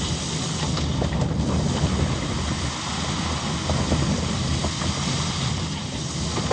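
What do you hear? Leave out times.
Jeep Grand Cherokee driving through shallow water on a tunnel floor: a steady rush of tyre and water noise with the engine underneath.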